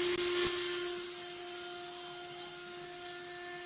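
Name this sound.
CNC router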